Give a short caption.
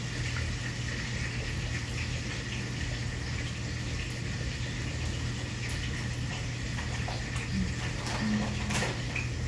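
Steady rushing hiss of running water with a low constant hum under it, from the kitchen.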